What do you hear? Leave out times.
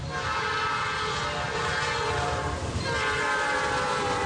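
A CN freight train's diesel locomotive air horn sounds three long blasts as the train approaches and passes close by, the pitch dropping slightly on the third. The locomotives' engines rumble low underneath.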